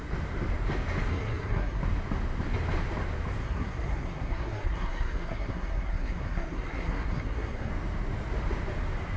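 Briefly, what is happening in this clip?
Double-stack intermodal well cars rolling past close by: a steady rumble of steel wheels on the rails.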